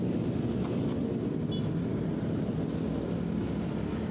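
Motorcycle engine running steadily while riding in traffic, under a dense, even low rumble.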